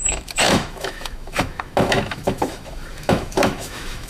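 Scattered clicks and knocks of a socket tool and small metal hardware being worked around a motorcycle's battery compartment, with a longer clatter about half a second in.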